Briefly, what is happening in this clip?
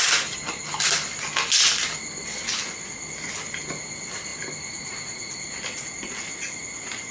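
Crunching of thin, crisp flatbreads.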